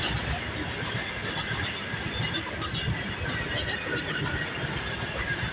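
Loaded open freight wagons rolling past on steel rails: a steady rumble and clatter of wheels and bogies, with faint high wheel squeals now and then.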